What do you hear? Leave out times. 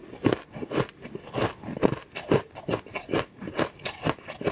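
Biting and crunching into a hard, crystal-encrusted purple sweet: a dense, uneven run of sharp cracks and crunches as the brittle crystals break between the teeth, with chewing.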